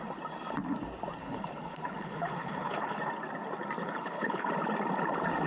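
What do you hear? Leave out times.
Underwater sound heard through a GoPro housing: a scuba diver's exhaled air bubbling and gurgling, rising and falling in long swells, with scattered faint clicks.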